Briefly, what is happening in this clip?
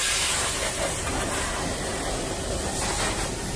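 Water spraying from a hose at a car wash.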